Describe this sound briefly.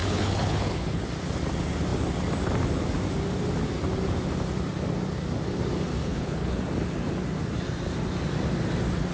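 A motorcycle riding along a street at a steady speed: its engine hums steadily under heavy wind noise on the microphone.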